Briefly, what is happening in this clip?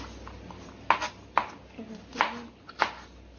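Chef's knife chopping onion and pepper on a plastic cutting board.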